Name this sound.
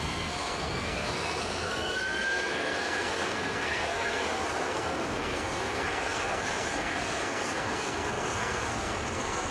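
jet engine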